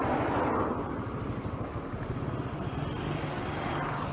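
Riding noise on a moving bicycle: steady wind rush on the microphone, with a car passing close in the first second.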